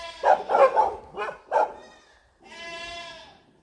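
Tethered dogs barking at a passer-by: about five quick barks in the first two seconds, then one drawn-out bark lasting about a second.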